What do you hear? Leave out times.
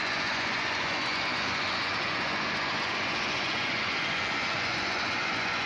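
Steam venting under pressure from an industrial plant: a loud, steady rushing hiss whose pitch wavers slowly.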